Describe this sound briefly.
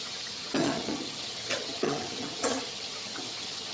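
Chicken frames deep-frying in a wok of bubbling oil: a steady sizzle and bubbling.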